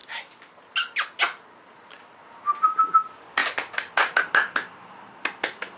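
A person making quick, sharp kissing clicks with the mouth in short runs, with a brief whistle about two and a half seconds in.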